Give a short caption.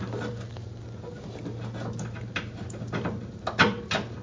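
Scattered small metallic clicks and taps as hands fiddle with fasteners on the brake assembly under a Speed Queen washer's transmission, over a steady low hum.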